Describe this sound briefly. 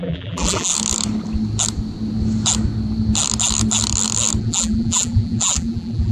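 Spinning reel's drag clicking in irregular bursts, sometimes close together, as a hooked carp pulls line. A steady low hum runs underneath.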